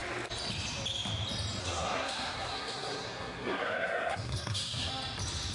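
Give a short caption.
A basketball bouncing on a hardwood gym floor during play, in several sharp bounces, with players' voices calling out in the echoing gym.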